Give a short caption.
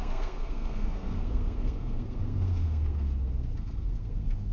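Toyota GR86's flat-four engine revving up and down again and again as the car is driven hard through an autocross course.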